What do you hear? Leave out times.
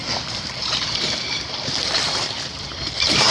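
Water sloshing and splashing as a horse swims through a pool, its legs churning the water.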